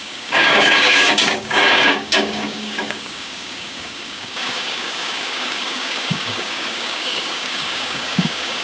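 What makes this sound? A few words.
rebar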